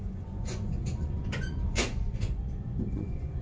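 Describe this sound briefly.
Steady low rumble of a river boat's engines heard on board while under way.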